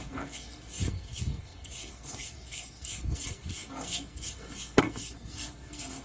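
A high chirping that pulses about four times a second, with one sharp knock about five seconds in.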